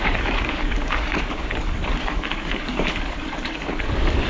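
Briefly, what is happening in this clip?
Wind rumbling on the microphone of a camera on a moving bicycle, mixed with the crunch and rattle of bicycle tyres rolling over a dirt trail.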